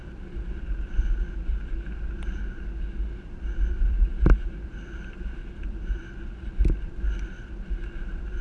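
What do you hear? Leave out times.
Wind rumble on the microphone and bicycle tyres rolling over a gravel forest track as the bike is pulled along by a harnessed dog.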